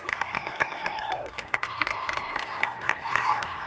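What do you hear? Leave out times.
Softball crowd cheering and shouting.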